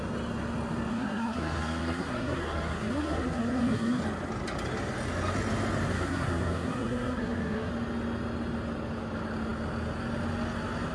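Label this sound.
reversing alarm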